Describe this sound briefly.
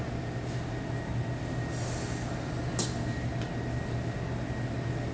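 Steady low droning hum of background machinery, with a few light clicks and brief rustles as a black leather thigh-high boot is pulled off.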